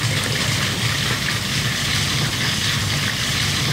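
Rainwater flowing down roof drain pipes inside the ceiling, a low, steady rushing.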